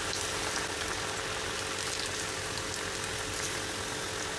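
Semolina-coated breadfruit slices deep-frying in hot oil in a kadai: a steady sizzle with a few small crackles scattered through it.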